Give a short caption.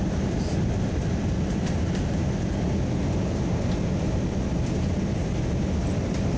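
Steady cabin noise inside an Airbus A320 airliner on its approach: an even, deep rush and drone of airflow and engines that holds at one level.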